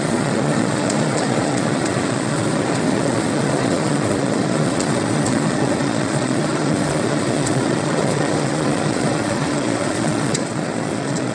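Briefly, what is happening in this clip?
Haiqi 300,000 kcal biomass sawdust burner firing, a steady rushing roar of flame and combustion-air blower, with scattered faint ticks.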